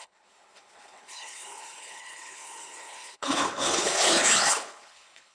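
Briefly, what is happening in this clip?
A bandsaw running and cutting wood in short stretches that start and stop abruptly, with a steady motor hum.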